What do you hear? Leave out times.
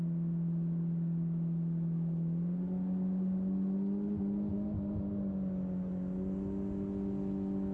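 Jet boat's outboard jet motor running under way.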